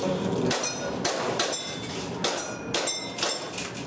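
Airsoft gas pistol firing a quick string of about six shots at steel plates, with BBs striking and setting the plates ringing. The shots start about a second in and come roughly half a second apart.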